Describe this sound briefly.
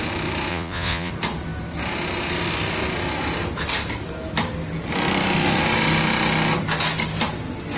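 Xingchi XC-6040R computer-controlled pattern sewing machine running at speed as it stitches along a template.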